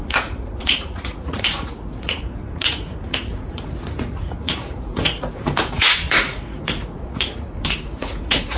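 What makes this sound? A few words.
child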